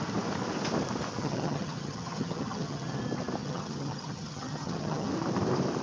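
Car driving on a snowy road: a steady rush of wind and tyre noise through an open side window.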